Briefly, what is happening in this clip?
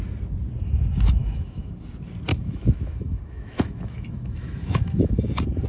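Hoof-paring blade cutting through a donkey's hoof horn against a wooden stand.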